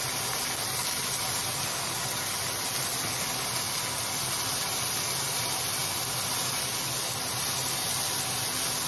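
Steak searing in a hot stainless-steel skillet over a gas burner: a steady sizzle over an even low hum.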